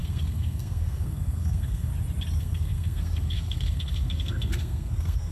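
Steady low wind rumble on the microphone, with faint crackling from a small smoky fire of coals.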